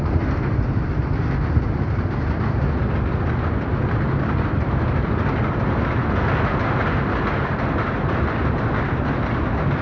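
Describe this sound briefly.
Powerlooms weaving sarees, running together in a steady, dense mechanical clatter.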